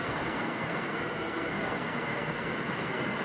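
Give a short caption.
Subway train of R160 cars running into the station along the platform, with a continuous rumble of wheels on rail.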